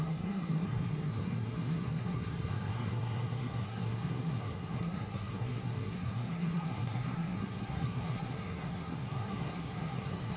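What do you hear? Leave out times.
Interior running noise of an E32000 electric commuter train car: a steady low rumble of the train in motion, with faint steady hums above it.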